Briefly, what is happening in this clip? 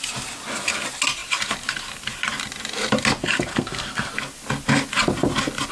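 Wood being rubbed and scraped by hand in quick back-and-forth strokes along the edges of a small wooden bee house.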